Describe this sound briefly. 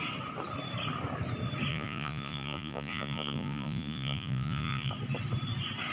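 Rustling leaves and small scattered clicks of people moving through leafy undergrowth, over faint outdoor ambience with birds calling.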